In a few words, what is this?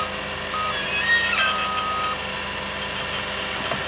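backup alarm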